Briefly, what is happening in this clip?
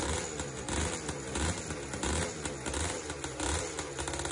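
Malossi-kitted 125cc two-stroke Yamaha BWS scooter engine with an expansion-chamber exhaust, running just after startup.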